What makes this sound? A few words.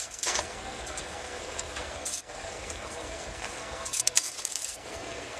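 welding arc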